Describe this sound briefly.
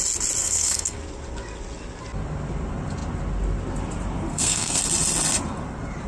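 Two bursts of spraying hiss.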